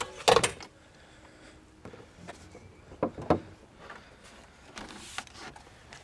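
Car body panels being handled on a Nissan Leaf, as its charge-port lid is shut and its hood is opened. There is a sharp clunk about half a second in, then two knocks close together a little past three seconds and a fainter one near five.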